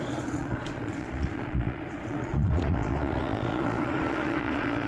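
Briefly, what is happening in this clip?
Trackside outdoor ambience: a low, steady hum with faint background noise.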